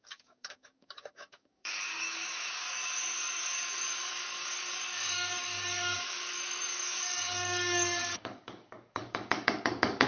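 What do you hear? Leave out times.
Wood carving on a small wooden figure: a carving tool cutting into the wood in scattered sharp clicks and scrapes.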